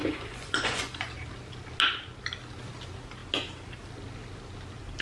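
A plastic drink cup with a straw being handled and set down on the table: a few short, sharp knocks and clicks, the loudest about two seconds in.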